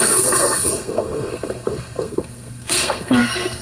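Plastic toy fence pieces from a Shopkins Happy Stables playset being handled and pushed into place, with faint taps and rustles and one sharper click about three seconds in. The fence is hard to fit into the stable.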